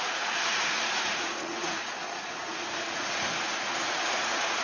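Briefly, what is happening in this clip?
Marx 1666 toy steam locomotive running on Lionel FasTrack O-gauge track.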